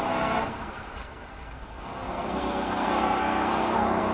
Poznan, balcony - drill tides
surge of drill rattle coming from a house across the field. sounds of rubble being tossed into a container.